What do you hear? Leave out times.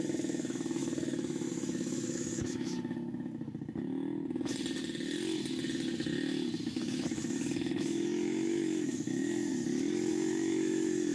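Small motorcycle engine running under load on a rough track.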